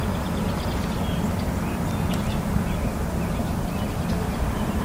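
Open-air ambience over water: a steady low rumble, with faint, scattered high bird chirps above it.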